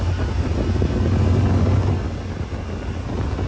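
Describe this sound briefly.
Yamaha RMAX side-by-side's engine running while driving the trail, its note rising and falling with the throttle, with wind buffeting the microphone.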